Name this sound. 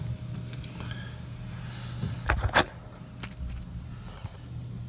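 packaging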